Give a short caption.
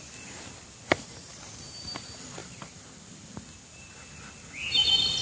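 Sneakers stepping along the bark of a fallen log, a few faint, sharp taps, against a quiet woodland background.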